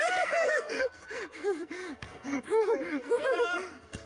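People laughing and gasping in short bursts of voice.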